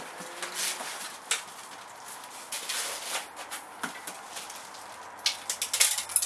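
Packing materials being handled: plastic wrap and foam packing rustling and crinkling, with light knocks against cardboard, as parts are pulled out of a long shipping box. A few sharper clicks near the end.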